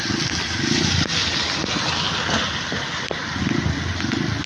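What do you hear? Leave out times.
Rain falling on a street: a steady hiss with many scattered sharp drop ticks, and low rumbling that swells and fades as cars drive along the wet road.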